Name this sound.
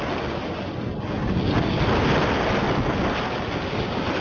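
wind noise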